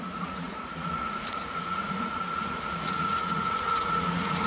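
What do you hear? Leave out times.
A train approaching and passing close by: a thin high tone is heard as it comes nearer.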